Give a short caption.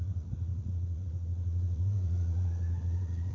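Low, steady rumble of a diesel locomotive's engine.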